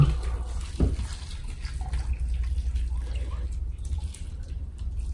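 Hot water poured from a cup into a glass Pyrex baking dish of rice and chickpeas: a faint trickle with small splashes over a steady low hum.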